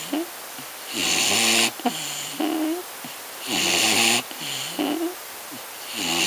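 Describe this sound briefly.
Staffordshire bull terrier snoring in its sleep.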